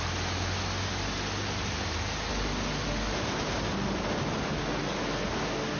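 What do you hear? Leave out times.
Small stream running and splashing over rocks, a steady rushing noise.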